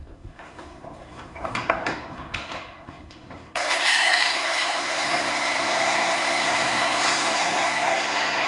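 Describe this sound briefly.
A sharp metal clank and a few light knocks from a hand-operated sheet-metal brake.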